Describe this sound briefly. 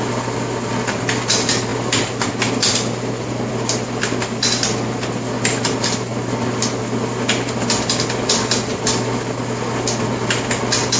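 Fast, irregular typing on a Lenovo computer keyboard: a steady stream of key clicks with no pauses, over a steady low hum.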